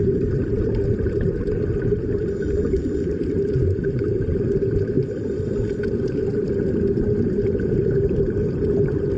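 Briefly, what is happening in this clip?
Underwater sound picked up by a submerged camera: a steady, loud low rumble with a constant drone, with air bubbling out of the helmet divers' air-fed helmets.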